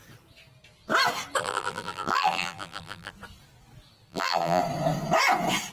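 Dog growling and barking at its own reflection in a mirror, in two loud outbursts. The first starts about a second in with a rapid rattling growl; the second comes about four and a half seconds in and lasts over a second.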